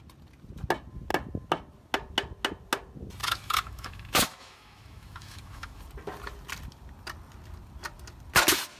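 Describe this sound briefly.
Pneumatic nailer driving nails through metal joist brackets into wooden floor joists.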